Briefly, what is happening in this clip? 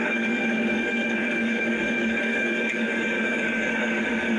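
Zero DSR electric motorcycle riding on a gravel road.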